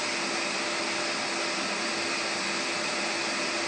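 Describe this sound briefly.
MAHO four-axis CNC universal milling machine running: a steady whir of motors and fans with a constant hum under it, while its rotary table is turned.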